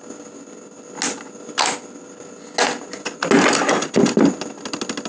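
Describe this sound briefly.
Handling of a Canon EOS 650D DSLR body.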